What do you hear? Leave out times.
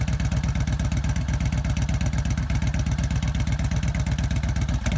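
Yamaha Bolt's 942 cc air-cooled V-twin idling loudly through a homemade slip-on exhaust, in a steady run of exhaust pulses.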